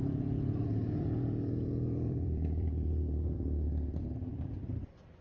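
A motor vehicle's engine running steadily and loudly, its low note dropping a little about halfway through. It cuts off abruptly about five seconds in, leaving faint room hum with a couple of clicks.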